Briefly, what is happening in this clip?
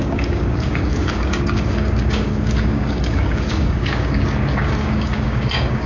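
Rottweiler chewing a raw chicken back: wet mouth sounds and irregular crunches and cracks of bone.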